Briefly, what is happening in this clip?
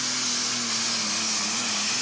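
Super stock pulling tractor's turbocharged diesel engine running hard, its engine note wavering up and down under a high turbo whistle.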